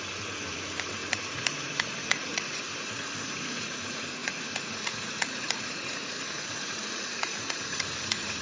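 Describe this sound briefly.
Knife clicking and tapping against a steel plate while cubing a block of paneer, with many short sharp ticks throughout. Under it runs a steady frying sizzle from the pan on the camping stove.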